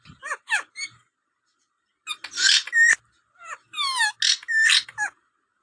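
Caged rose-ringed parakeet calling: a few short chirps, then from about two seconds in two runs of loud, harsh screeching calls with fast-sweeping pitch.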